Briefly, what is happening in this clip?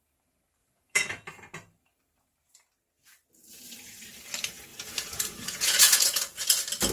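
A metal pot clatters.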